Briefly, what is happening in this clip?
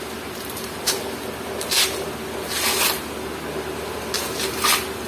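Husks being torn off an ear of fresh corn by hand: about six short rustling rips, with pauses between them, as the leaves and silk are pulled away.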